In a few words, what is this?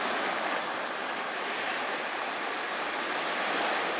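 ocean waves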